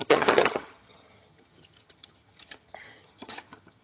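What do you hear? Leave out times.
Scattered light clicks and knocks as a wrench works the belt tensioner and gloved hands pull the serpentine belt off its pulleys.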